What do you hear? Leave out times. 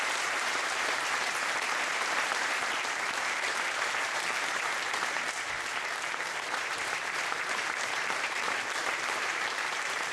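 Large audience applauding: dense, steady clapping that holds at an even level throughout.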